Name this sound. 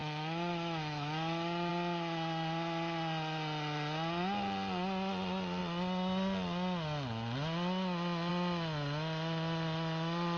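chainsaw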